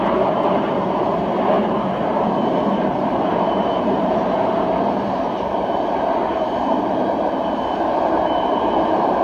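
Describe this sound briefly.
Saab 340A twin-turboprop airliner flying low overhead: a steady rush of engine and propeller noise that slowly fades.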